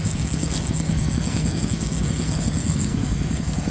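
An insect chirping in fast, even pulses, cutting off about three seconds in, over a low rumble. Just before the end comes one sharp splash as a small fish is yanked out of the water on the line.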